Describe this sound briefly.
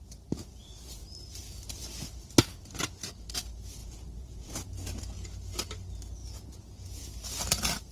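Digging with a spade in soil among nettles and grass: the spade pushed in with a boot and dirt shifted, giving a few sharp knocks and scrapes.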